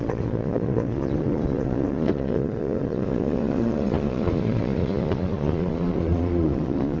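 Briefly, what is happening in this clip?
A Riga-built RVZ-6 two-car tram set passing, its rumble growing louder as it nears.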